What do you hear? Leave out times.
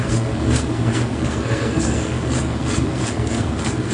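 Rockwell 6C safety razor on plate 4 with a fresh Rockwell blade scraping lathered stubble off the neck: a quick, irregular run of short, dry scratching strokes.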